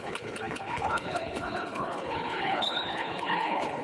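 Handball game sounds in a sports hall: a ball bouncing on the floor with repeated sharp knocks, and sneakers squeaking on the court, over the voices of players and spectators.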